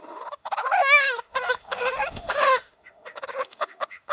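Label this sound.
chicken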